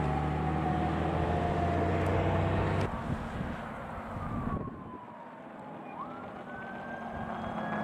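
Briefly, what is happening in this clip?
Fire apparatus sirens on an emergency response.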